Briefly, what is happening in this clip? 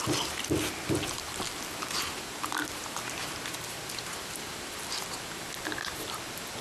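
West Highland white terrier's short, low noises and movement, with scattered brief clicks and rustles.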